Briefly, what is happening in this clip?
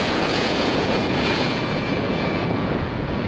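Boeing 747-400 jet airliner on landing approach passing close by, its four engines making a loud, steady jet rumble.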